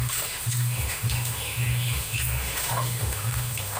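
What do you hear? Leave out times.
Hands eating watered rice from steel bowls: wet squishing and sloshing of rice in water, with many small clicks of fingers against the metal, over a low uneven hum.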